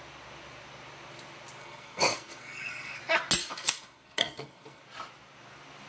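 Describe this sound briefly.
Metal cocktail shaker and glassware handled on a stone counter during a pour that goes astray.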